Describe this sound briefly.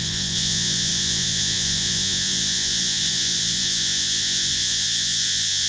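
Steady, dense high-pitched chorus of insects buzzing in the trees.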